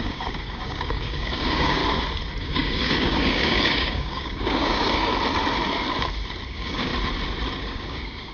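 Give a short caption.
Snowboards sliding and carving over packed snow, a rushing scrape that swells and eases with each turn.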